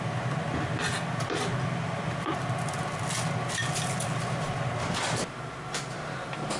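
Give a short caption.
Knife chopping on a cutting board over a steady low hum.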